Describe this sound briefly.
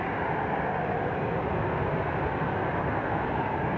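Harrier jump jet's Pegasus vectored-thrust turbofan running at high power as the jet hovers with gear down: a steady, loud noise whose tone slowly shifts and sweeps as the jet turns.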